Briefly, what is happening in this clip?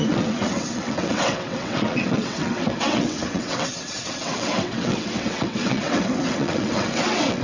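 Freight train wagons rolling past, their wheels clicking and clattering over rail joints in a steady run.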